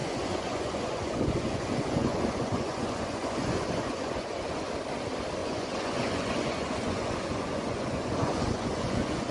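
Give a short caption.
Heavy typhoon-driven surf breaking continuously: a steady rush of crashing waves and foam, with wind buffeting the microphone in uneven gusts.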